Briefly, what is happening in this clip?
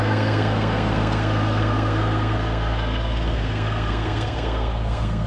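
Kioti CX2510 sub-compact tractor's diesel engine running at a steady speed.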